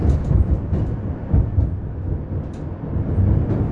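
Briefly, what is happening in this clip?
Moving Vityaz low-floor tram heard from inside the passenger car: a steady running rumble from the wheels and traction drive, with scattered clicks and knocks as the wheels pass rail joints, and thin, faint electric whines from the drive.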